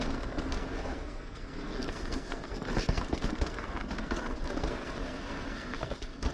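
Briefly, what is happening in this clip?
Mountain bike being ridden down a rocky dirt singletrack: steady tyre noise over dirt and loose rocks, with the bike rattling and clicking over the bumps.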